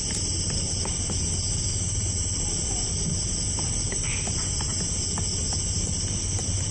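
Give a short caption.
Steady, high-pitched chorus of night insects in tropical forest.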